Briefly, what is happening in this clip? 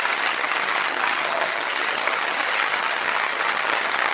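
Concert audience applauding: dense, sustained clapping.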